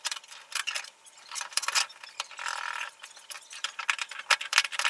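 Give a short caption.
Metal parts and tools clicking and clinking irregularly as a threaded-rod puller with spacers and a steel angle bracket is fitted onto a lathe spindle to push its bearing off the shaft.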